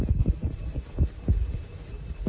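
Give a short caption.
Tie-on mask ultrasonic welding machine running.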